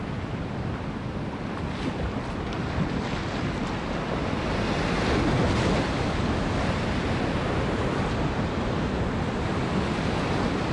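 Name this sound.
river rapids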